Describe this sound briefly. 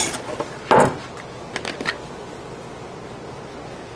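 A chef's knife slicing an onion and a green bell pepper on a wooden cutting board, making many quick knife strikes in runs.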